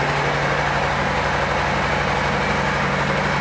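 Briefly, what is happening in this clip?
Harley-Davidson Milwaukee-Eight 114 V-twin idling steadily through aftermarket Vance & Hines exhaust pipes.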